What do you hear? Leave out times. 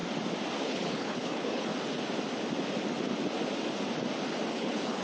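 Ocean surf breaking and washing up a sandy beach, a steady unbroken rush of waves.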